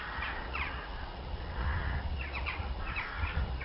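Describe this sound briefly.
Birds calling again and again, many short calls, over a low rumble that comes and goes.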